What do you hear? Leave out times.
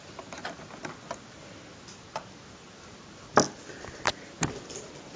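Irregular small clicks and taps of an HP Omnibook XT1000s laptop's plastic and metal parts being handled while it is taken apart.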